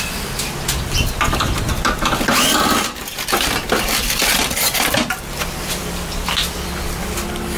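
Irregular metallic clanks, knocks and scraping as the finned copper-tube coil of an air conditioner is worked loose and pulled out of its sheet-steel chassis.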